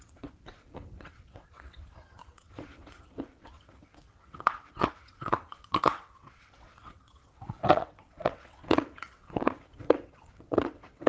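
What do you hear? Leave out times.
Slate pencil being bitten and chewed, with sharp, irregular crunches.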